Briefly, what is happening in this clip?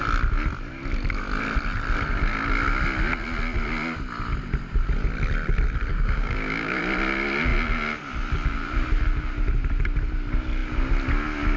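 Dirt bike engine ridden hard, revving up and easing off again and again, with wind buffeting the microphone.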